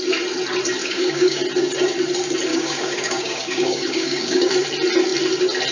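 Steady rushing noise with a low hum running under it, starting just after a brief dropout at the start.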